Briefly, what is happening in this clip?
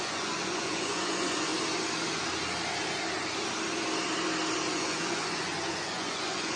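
Shark Stratos upright vacuum cleaner running on carpet, its motor and brushroll making a steady loud whir.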